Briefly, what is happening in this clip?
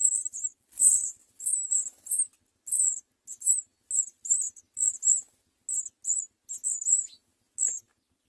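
House sparrow nestlings begging.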